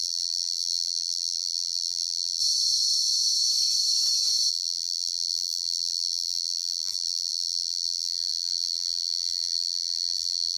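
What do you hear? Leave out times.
A chorus of insects, likely crickets, keeping up a steady, unbroken high-pitched buzz, with a few faint rustles in the leaf litter.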